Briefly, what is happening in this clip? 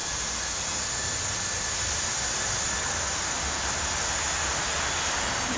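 Steady outdoor urban ambience: an even low rumble of distant traffic under a soft hiss.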